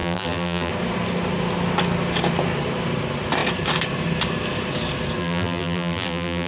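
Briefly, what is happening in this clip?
Irregular sharp clicks and scrapes of a utility knife cutting packing tape on a polystyrene foam box, about ten in all, over a steady fan hum.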